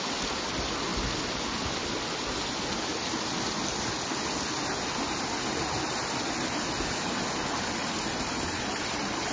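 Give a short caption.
Steady rush of spring water pouring over rocks into a pool.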